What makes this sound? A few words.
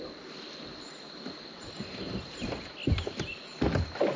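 fishing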